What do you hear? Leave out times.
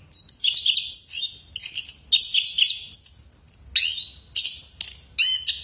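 Chestnut-capped thrush (anis kembang, Geokichla interpres) singing loudly.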